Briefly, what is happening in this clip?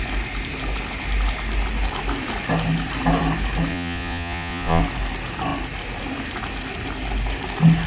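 Sardine stew simmering and sizzling in an aluminium pot on a gas flame, with a wooden spoon giving irregular knocks and scrapes against the pot as it is stirred.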